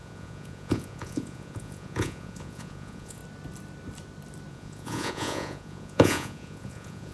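Chef's knife cutting raw beef on a wooden cutting board: a few faint knocks of the blade on the board, a short scrape about five seconds in, then one sharper knock.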